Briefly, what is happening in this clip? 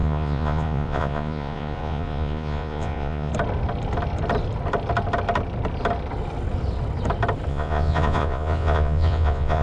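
Bicycle rolling over concrete and brick pavers: a steady low tyre rumble with frequent sharp clicks and rattles as it jolts over the paving joints, and wind buffeting the microphone.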